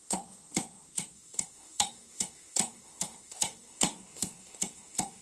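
Food being mixed by hand in a steel bowl: a steady run of sharp clicking strokes, about two and a half a second, as the hand works against the bowl.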